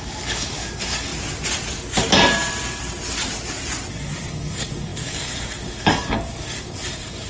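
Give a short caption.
Stainless steel mixing bowl and tray clinking as cookie dough is scooped out with a spatula and set down to be weighed.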